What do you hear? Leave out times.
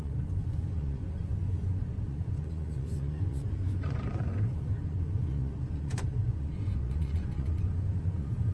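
Heavy diesel engine of a loader running steadily under load, heard from inside its cab, as its front-mounted snowblower throws snow.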